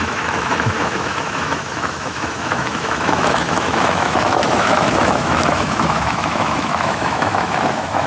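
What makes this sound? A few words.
car tyres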